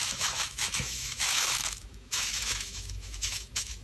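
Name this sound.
dry spaghetti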